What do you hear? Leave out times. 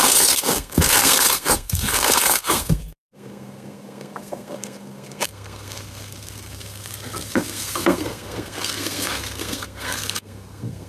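Slime being squeezed, pressed and poked by hand, making strings of short crackling and squishing sounds in bursts.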